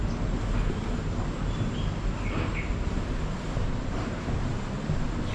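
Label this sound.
bird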